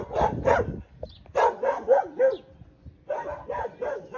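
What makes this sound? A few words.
dog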